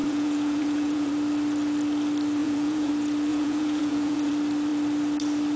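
Small geared ZoneX zone-damper motor running under power: a steady, even hum at a single pitch, with one faint click about five seconds in. The top gear's teeth are chewed, so the motor keeps spinning instead of stopping at its end point.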